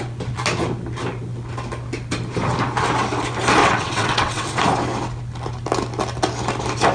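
Scissors snipping through paper while cutting out a small circle: a run of short, irregular snips.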